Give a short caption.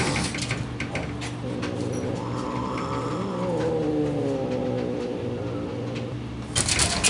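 Cats yowling at each other through a screen door: several long, wavering, drawn-out howls in turn. Between them come short bursts of the screen door rattling as a cat paws at it.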